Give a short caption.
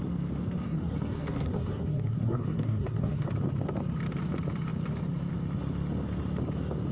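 Small four-stroke underbone motorcycle engine running steadily while riding on a dirt road, its pitch rising and falling a little with the throttle, with a few knocks and rattles from bumps.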